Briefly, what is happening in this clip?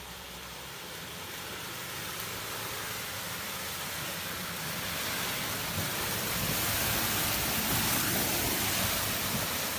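Nissan Patrol off-roader's engine revving under load as it drives through deep water and mud, its pitch stepping up and down with gear changes, with water and mud splashing.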